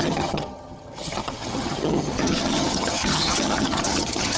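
Hands rummaging in a cardboard parts box: crackling and rustling of packing with scrapes and light knocks against the cardboard.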